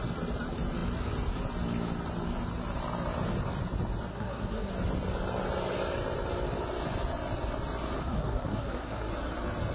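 Large transport helicopter running loud and steady, its rotors and engines at full power as it lifts off and climbs away.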